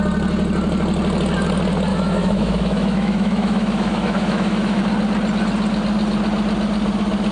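AMC 4.2-litre straight-six engine of a 1972 Jeep CJ5 running steadily at low revs as the Jeep moves slowly over a dirt road, a steady drone whose low end shifts slightly about two and a half seconds in.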